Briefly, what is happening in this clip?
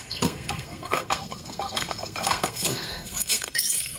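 Metal tools clicking and knocking against the housing and parts of a small gasoline engine as it is taken apart.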